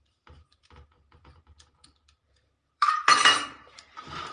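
Clinking as flour is mixed by hand on a steel plate, with bangles and a steel spoon knocking against the plate. Faint ticks are followed by a loud jangle of clinks about two and a half seconds in and a shorter one a second later.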